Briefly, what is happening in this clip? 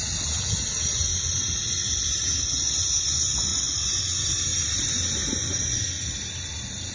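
Steady seaside ambience: the sea washing against the concrete embankment and breakwaters, heard as an even high hiss over a low rumble.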